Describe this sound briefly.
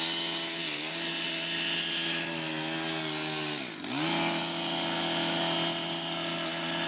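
Stihl KM 130 R KombiMotor engine driving an HL-KM articulating hedge trimmer attachment while cutting into blackberry brambles.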